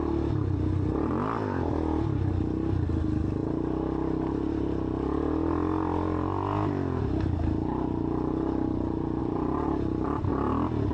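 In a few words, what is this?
ATV engine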